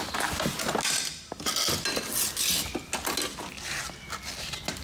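Irregular metallic clinks, rattles and short scrapes as a removed steering column and steering wheel are handled and worked on by hand.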